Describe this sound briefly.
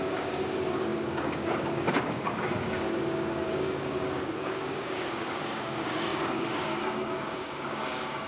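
Long-reach tracked excavator's diesel engine running steadily under hydraulic load while it digs and loads spoil. A few sharp knocks of the bucket and spoil.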